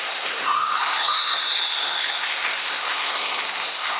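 Steady hiss of ambient noise from a futsal game in progress, with a couple of short shouts from players about a second in, followed by a thin high tone lasting about a second.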